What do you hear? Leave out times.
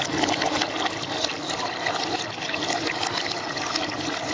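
A thin stream of water pouring and splashing steadily into a bowl of frothy liquid.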